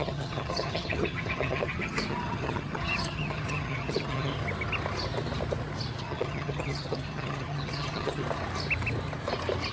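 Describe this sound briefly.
A group of ducklings peeping in rapid, overlapping high chirps, with scattered sharp taps of bills on a stainless steel bowl and waterer. A low rumble runs underneath.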